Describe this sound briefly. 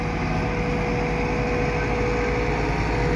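Diesel engine of a steel-drum asphalt road roller running steadily.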